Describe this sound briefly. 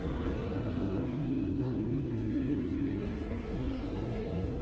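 BMW S1000RR's inline-four engine pulling hard at highway speed, its pitch climbing and dropping several times as the bike accelerates through the gears, over heavy wind rush on the microphone.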